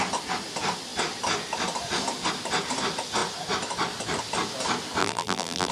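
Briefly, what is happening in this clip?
Steam locomotive working hard under load, its chimney giving a fast, even run of sharp exhaust beats over a steady hiss of steam.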